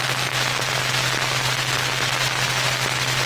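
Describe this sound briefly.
Steady hiss with scattered crackles and pops over a low steady hum: the background noise of an old film or tape soundtrack with nothing recorded on it.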